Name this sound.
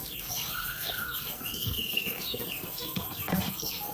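birds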